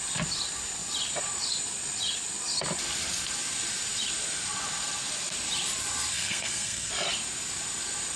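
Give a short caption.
Steady, high-pitched insect chirring, with about half a dozen sharp knocks at irregular intervals.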